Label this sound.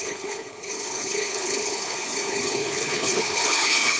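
wood lathe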